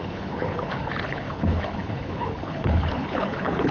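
Water lapping and splashing around sea kayaks, with two low knocks about a second apart.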